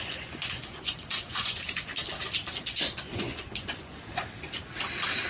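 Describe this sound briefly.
A foil Pokémon booster-pack wrapper and its cards being handled: irregular crinkles, small clicks and taps.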